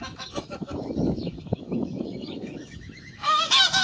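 Chickens clucking in a wooden coop, with a loud burst of rapid, high squawking calls starting about three and a half seconds in.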